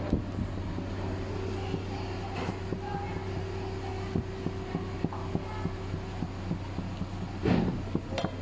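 A steady low mechanical hum, like a fan or small motor running. A higher steady tone in it stops a little past halfway. Scattered light knocks run through it, with a louder knock about three-quarters of the way through.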